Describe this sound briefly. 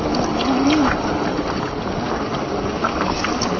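Traxxas TRX-4 RC crawler's electric motor and gearbox whining as it drives through shallow river water, the pitch wavering up and down with the throttle, over splashing water and scattered clicks.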